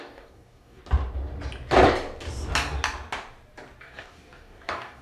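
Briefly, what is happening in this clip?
Handling noises of hair tools and products being picked up and put down.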